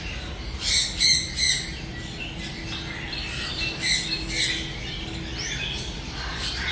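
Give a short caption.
Caged birds calling.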